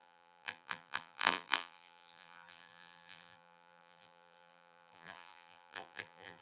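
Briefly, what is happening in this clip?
Small metal parts of a milling machine head being handled during disassembly: scattered clinks, clicks and knocks.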